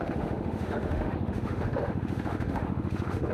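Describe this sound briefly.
A small engine running steadily at a constant speed, a low drone with a fast, even pulse.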